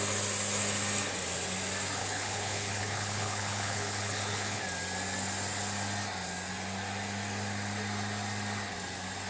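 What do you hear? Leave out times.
Zenoah EBZ5100 backpack leaf blower's two-stroke engine running steadily at working speed, with the rush of air from the blower tube.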